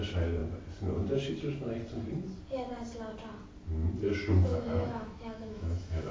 untersuchung beim hals-nasen-ohren-arzt /
examination at the ear, nose and throat doctor (otorhinolaryngologist)